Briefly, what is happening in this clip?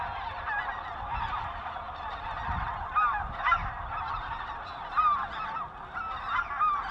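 Many geese honking and calling at once in a dense, unbroken chorus of short, overlapping calls.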